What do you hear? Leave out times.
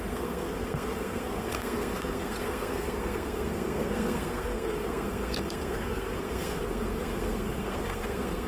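Honeybee colony buzzing steadily over an open hive, a low, even hum.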